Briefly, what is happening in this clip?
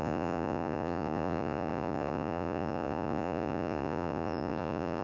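Outdoor ambience.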